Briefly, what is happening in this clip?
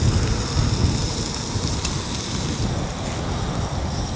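Wind rumbling on the microphone over a steady high hiss from eggs frying in a pan on a portable gas camp stove.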